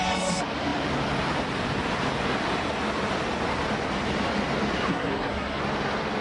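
Street traffic: a steady loud rush of cars driving past, with a low steady engine hum underneath.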